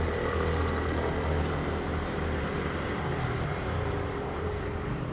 東衛里, Magong City - In the square
In the temple square, Birds singing, Traffic Sound
Zoom H2n MS+XY
Penghu County, Magong City, 22 October 2014, 07:34